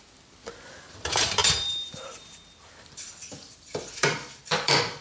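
Metal cookware and utensils clattering: a handful of separate knocks and clinks, one of them ringing on briefly about one and a half seconds in.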